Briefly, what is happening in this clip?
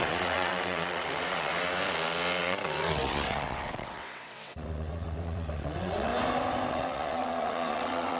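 Drag-strip vehicle engines revving hard, with pitch climbing and falling as they accelerate down the track.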